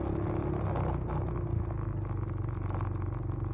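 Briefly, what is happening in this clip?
A vehicle's steady running rumble with a constant drone.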